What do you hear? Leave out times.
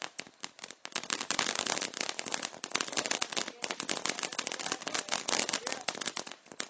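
Ground fountain firework spraying sparks with a dense, continuous crackling of many small rapid pops, easing briefly now and then.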